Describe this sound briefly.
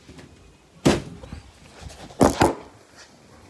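Sharp knocks of hard objects.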